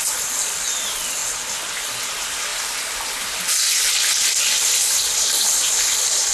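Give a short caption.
Cannoli dough shells on aluminium-foil tubes frying in hot oil: a steady sizzle with small crackling pops.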